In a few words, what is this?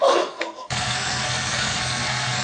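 baler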